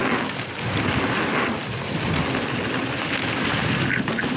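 Mountain bike riding down a dirt trail: tyre noise with scattered rattles and knocks from the bike, and wind noise on the microphone.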